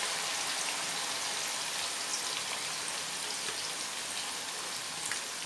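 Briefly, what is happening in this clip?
Sliced onions deep-frying in hot oil in a kadhai: a steady, even sizzling hiss as they fry towards golden brown.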